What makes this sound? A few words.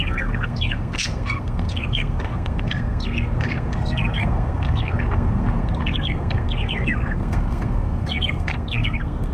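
budgerigar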